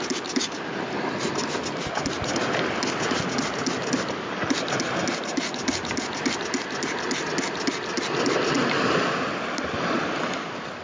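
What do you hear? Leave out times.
Fingers scratching and scraping in gritty soil and crumbly rock around a crystal cluster.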